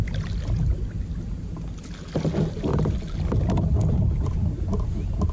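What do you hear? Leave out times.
Water splashing and sloshing beside a fishing kayak as a landing net is swept through it.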